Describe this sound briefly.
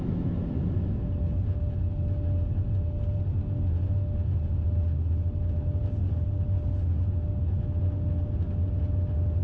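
Steady low hum of an Airbus A380's flight deck with the engines running on the ground before takeoff.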